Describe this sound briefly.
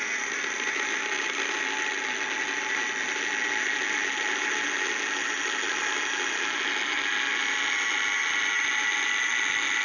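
Angle grinder with a cut-off disc cutting lengthwise through a rusty metal pipe: loud, harsh, steady grinding.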